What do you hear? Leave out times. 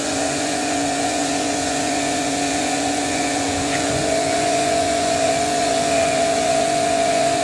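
Agrimate pressure washer running steadily: a constant motor-and-pump hum with the hiss of the high-pressure water jet from the spray lance.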